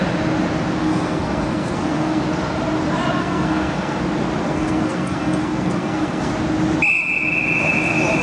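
Steady background noise of a large indoor velodrome hall with a low hum and faint distant voices. About seven seconds in, a steady high-pitched tone starts abruptly and holds.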